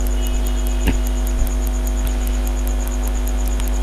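Steady electrical mains hum with a faint, fast high ticking, about five ticks a second, and one small click about a second in.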